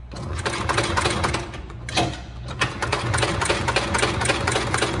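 Seiko SLH-2B 7-class heavy-duty walking-foot sewing machine stitching through five layers of heavy webbing, with a rapid, even clatter of needle and feed. It starts a moment in, eases off with a single knock about two seconds in, then runs steadily again.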